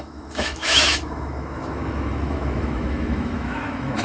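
Handling noise from fitting a fishfinder mount: a few clicks, a short loud scrape about a second in, then about three seconds of steady rubbing, ending with a click.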